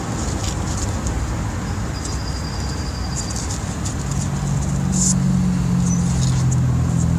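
Fingers rubbing and flicking the paper pleats of a pleated cabin air filter, giving soft scratchy clicks over a steady low rumble. A louder low hum comes in about halfway through and holds.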